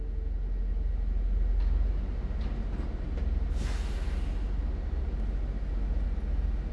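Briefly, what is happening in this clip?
City bus running.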